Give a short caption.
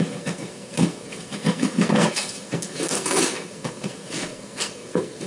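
Cardboard shipping box being cut open and handled: irregular scrapes, rustles and taps on the cardboard.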